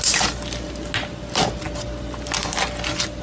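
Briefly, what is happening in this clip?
Slime being squished, poked and stretched by hand, giving irregular bursts of sharp crackling clicks and pops, thickest in a few clusters.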